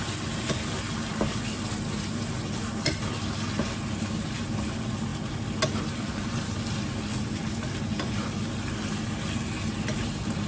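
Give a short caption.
Wooden spatula stirring tofu puffs and black fungus in sauce in a nonstick pan over a steady sizzle.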